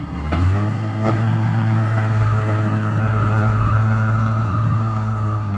Lake St. near Hopkins Dr., Bear Lake, MI, USA - Last Vestiges of Cook's 66
Heavy Caterpillar machinery finishes demolition work and smooths the soil. A small green and white building, for many years the last remnant of Cook's 66 service station, has been torn down. Stereo mic (Audio-Technica, AT-822), recorded via Sony MD (MZ-NF810, pre-amp) and Tascam DR-60DmkII.
13 March 2016, ~14:00